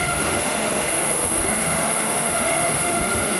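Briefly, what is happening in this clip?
Eurocopter Dauphin twin-turbine medical helicopter coming in to land close by: steady heavy rotor noise with the rushing of its downwash, a humming tone from the fenestron tail fan and a high turbine whine.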